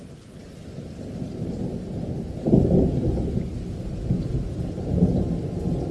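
Rain-and-thunder ambience: a deep, muffled wash of rain that starts suddenly and builds, with a thunder rumble swelling loudest about three seconds in.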